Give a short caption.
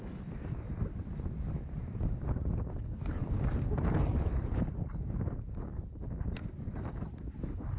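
Wind rushing over the camera's microphone as a skier descends through deep fresh powder, with the swish of skis through the snow and a few sharp clicks.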